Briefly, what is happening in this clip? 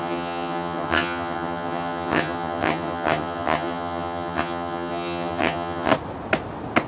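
About ten sharp slaps of a man's hands and fists striking his own chest and belly in a martial-arts body-conditioning (hardening) drill.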